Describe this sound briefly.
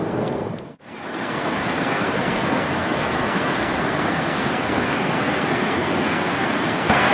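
Fast mountain river rushing over boulders in white-water rapids, a steady dense rush of water.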